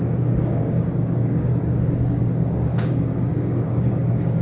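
Hyundai Elevator car, a modernised 1997 LG LVP lift rated at 60 m/min, travelling in its shaft: a steady low hum of ride noise. A single sharp click sounds about three seconds in.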